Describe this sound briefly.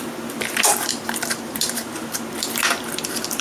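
Glitter slime with pearl beads being squished, pressed and poked by fingers in a clear container, making irregular sticky clicks and pops over a faint steady hum.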